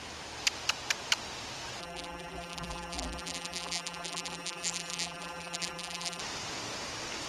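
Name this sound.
bird pecking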